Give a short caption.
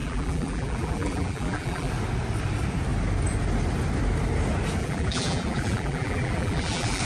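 Roadside traffic: buses and other vehicles passing with a steady engine and tyre rumble.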